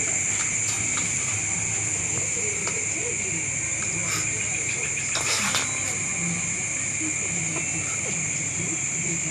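A steady high-pitched insect chorus, crickets chirring without a break, with faint scattered clicks and a brief rustle about five seconds in.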